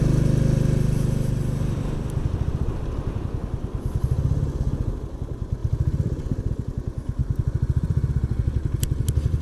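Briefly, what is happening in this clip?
Royal Enfield Classic 350's single-cylinder engine running as the bike is ridden, heard from the rider's seat.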